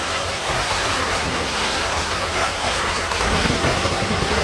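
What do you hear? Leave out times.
Wind buffeting the microphone over a steady rush of sea water.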